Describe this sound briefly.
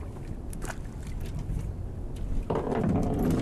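Water lapping against the hull of a small open boat drifting at sea, with scattered clicks and knocks from handling fishing tackle.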